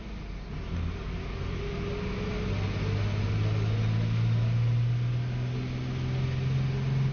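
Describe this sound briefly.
Engine drone and road noise inside a moving vehicle.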